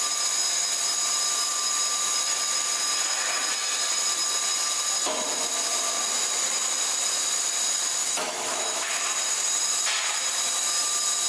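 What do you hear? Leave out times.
Die forging hammer running, with a loud steady machine noise carrying several high steady tones.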